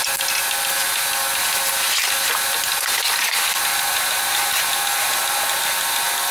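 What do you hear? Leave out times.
Commodore 1541-II floppy drive running an alignment check in fast-forward, its read/write head stepping track by track: faint scattered clicks over a steady whine and hiss.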